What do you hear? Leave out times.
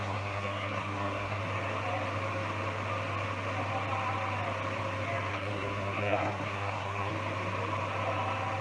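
A kitchen fan motor running with a steady low hum and whir, with a few light clinks of utensils on the metal frying pan.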